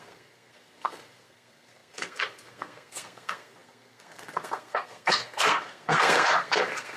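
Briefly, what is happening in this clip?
Clear plastic blister packaging of a toy kit crinkling and cracking as it is handled and pried open.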